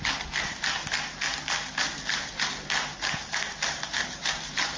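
Hand-held pepper grinder cracking black peppercorns, a quick even run of gritty crunching strokes, about five a second.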